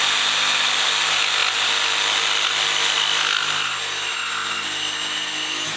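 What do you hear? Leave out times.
DeWalt corded jigsaw cutting plywood along a curved template line, its motor running steadily.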